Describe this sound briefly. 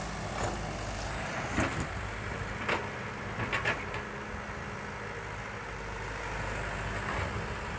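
Caterpillar E120B hydraulic excavator's diesel engine running, its level swelling and easing as the machine works. Irregular sharp cracks and knocks sound over it throughout.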